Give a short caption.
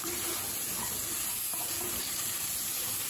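Mushrooms, capsicum and onion-tomato masala sizzling in oil in a kadai.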